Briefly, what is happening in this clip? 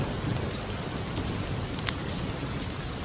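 Steady rain with two rolls of thunder.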